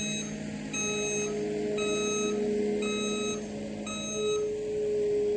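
Compact track loader's reversing alarm beeping about once a second, five beeps, then stopping a little over four seconds in, over the loader's engine running steadily: the machine backing up.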